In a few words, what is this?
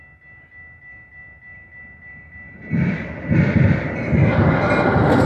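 train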